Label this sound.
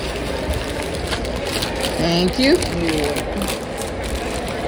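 room noise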